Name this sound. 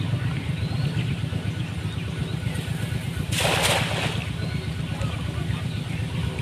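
cast net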